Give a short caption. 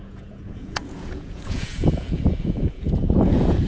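Wind buffeting the microphone, a rough low rumble that swells and fades.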